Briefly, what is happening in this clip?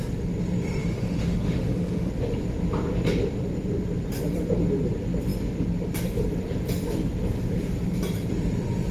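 Metal spatulas clicking and scraping on a teppanyaki griddle, in irregular sharp strikes over a steady low hum.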